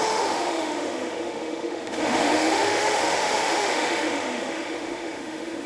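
Karcher NT 70/2 wet/dry vacuum's suction motor running on a test run after a motor replacement. About two seconds in, the sound dips and comes back up louder, then slowly eases off.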